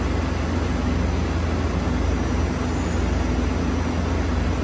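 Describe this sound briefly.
Steady low hum and noise of a Fastems automatic pallet-changer system running as its shuttle draws a machine pallet out of the machining centre.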